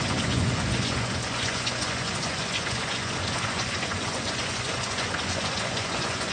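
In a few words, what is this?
rain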